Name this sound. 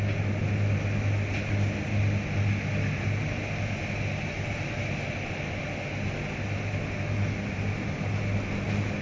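motorboat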